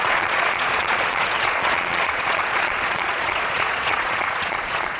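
Audience applauding: many people clapping together, a dense patter that eases off slightly near the end.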